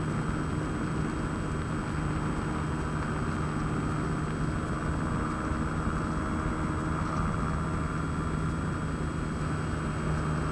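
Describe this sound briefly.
Electric motor and propeller of a Crash 3D indoor RC aerobatic plane, picked up by a keychain camera on the plane: a steady motor drone with a higher whine that shifts a little in pitch with the throttle.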